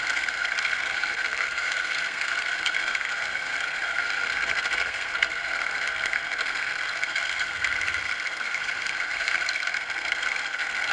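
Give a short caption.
Carbide turning tool cutting a spinning wooden spindle on a Craftsman wood lathe: a loud, steady scraping cut over the lathe's running.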